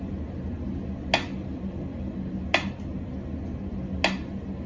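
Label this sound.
metronome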